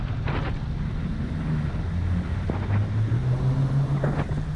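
Wind buffeting the microphone and a low steady hum from a scooter being ridden along a street; the hum rises a little in pitch about three seconds in as the scooter picks up speed.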